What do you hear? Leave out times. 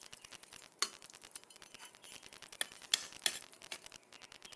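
A metal spoon clinking against a ceramic plate several times while cutting and lifting pieces of vegetable pancake.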